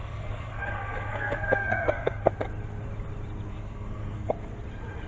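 A rooster crowing faintly, one drawn-out crow starting about half a second in and lasting under two seconds, over a steady low hum. A single short click comes near the end.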